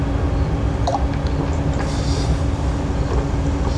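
A man chewing a bite of chili pepper, with a few faint wet mouth clicks and a short breath, over a steady low electrical hum.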